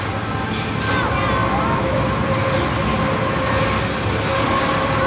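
Spinning amusement-park flat ride running: a steady mechanical hum with a constant tone, under a background of people's voices and a few short clinks.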